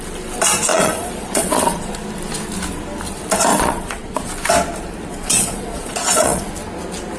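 Hand kneading a wet minced-chicken, onion and egg mixture in a stainless steel bowl, with irregular clinks and knocks against the metal bowl, about eight of them, spread unevenly through the mixing.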